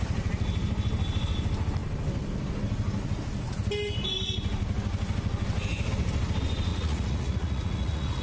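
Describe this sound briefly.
Auto-rickshaw engine running steadily with a fast low pulsing, heard from inside the open cabin. Vehicle horns in the surrounding traffic toot briefly several times.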